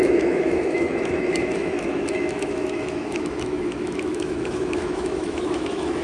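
G-scale logging cars rolling past on the track, a mix of LGB and Bachmann log cars: a steady rolling rumble with scattered light clicks from the wheels on the rails, fading as the train moves away.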